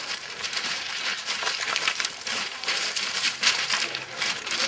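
Fell runners' feet crunching and skidding down loose slate scree, the stones clattering and sliding underfoot, with a few louder crunches in the second half.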